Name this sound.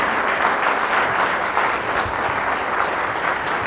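audience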